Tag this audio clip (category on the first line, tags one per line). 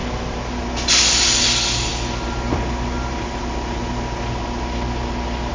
Sound effects > Vehicles
site
cement
concrete
hiss
construction
vehicle
cement-mixer
air
construction-site
air-brake